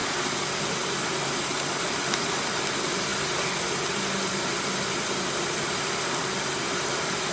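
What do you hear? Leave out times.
Steady sizzling of aromatics caramelizing in a wok.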